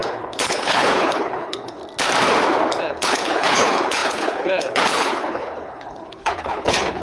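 A long gun fired rapidly, about ten shots in uneven groups, each followed by a long echo. There is a short lull before the last two shots near the end.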